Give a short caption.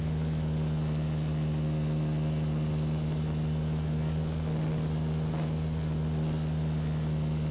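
RC SuperCub model plane's motor and propeller running steadily in flight, picked up by the camera on the airframe.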